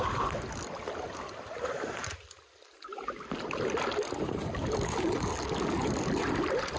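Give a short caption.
Shallow stream water running, with irregular rustling and brushing bursts as a fleece sleeve rubs across the microphone while a spinning reel is worked.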